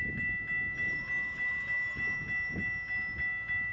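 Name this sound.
crossing bell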